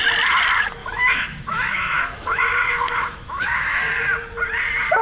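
Coonhound barking treed, a rough bark repeated about twice a second at the base of the tree where a raccoon is treed.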